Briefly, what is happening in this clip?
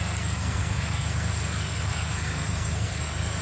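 Outdoor ambience: a steady high-pitched insect drone over a low steady rumble.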